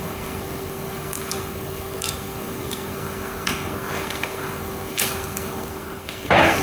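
Steel bonsai branch cutter working at a young maple shoot: a few light clicks of the jaws and a sharper snip about five seconds in. Near the end comes a heavier knock, the loudest sound.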